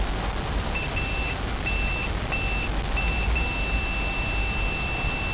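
Multimeter continuity beeper as test probes touch the ends of a copper coil: a thin high beep that comes and goes in several short beeps from about half a second in, then holds steady for about two seconds. The broken beeps are the probes making and losing contact; the steady tone is an unbroken circuit through the coil.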